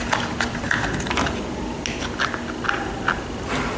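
Irregular light clicks and taps of small plastic toy cookware being handled and set down on a plastic toy kitchen playset, the loudest tap about a second in.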